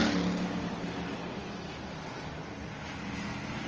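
Dirt-track pure stock race car passing close at racing speed, loudest about the start and fading within a second, then the engines of the field running on around the track.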